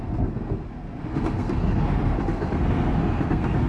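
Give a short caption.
Freight-train tank cars rolling past, their steel wheels clacking over the rail joints in a steady rumble.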